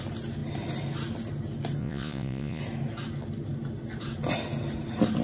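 A steady low hum, with faint soft rustling and pressing as hands roll a log of bread dough on a wooden board.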